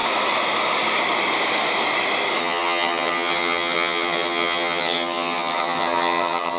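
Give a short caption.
Dirt Devil Power Max Pet bagless upright vacuum's motor running steadily with its exhaust HEPA filter taken out, a loud rush of air with a steady whine; it blows strong, hot exhaust.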